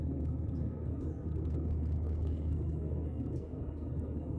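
Airbus A319 cabin noise during the climb after takeoff: a loud, steady, low rumble of the jet engines and rushing air, heard from a seat beside the wing.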